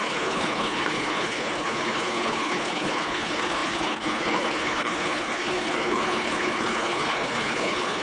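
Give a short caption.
Electrolux Olympia One (1401-B) canister vacuum cleaner running steadily, a constant motor whine with a clear high tone over the rush of airflow.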